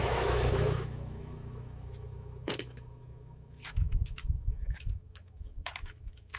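Light metallic clicks and taps of small motorcycle carburetor parts being handled and set down: a brief rush of noise for about a second at the start, a single sharp click near the middle, then a run of quicker small clicks toward the end.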